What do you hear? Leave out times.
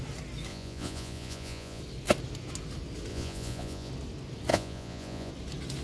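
Hoe blade chopping into earth.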